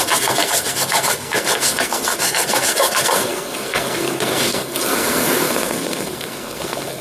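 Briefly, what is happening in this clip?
A toothbrush scrubbing a thinner-wet motherboard.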